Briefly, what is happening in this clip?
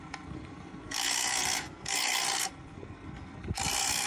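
Cordless impact wrench hammering on the lug nuts of a centre-pivot irrigator wheel.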